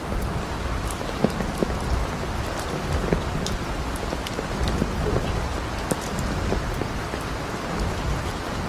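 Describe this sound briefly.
Steady heavy rain falling, with many separate drops ticking close by.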